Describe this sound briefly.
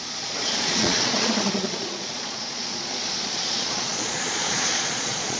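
Double-deck electric train passing through the station at speed.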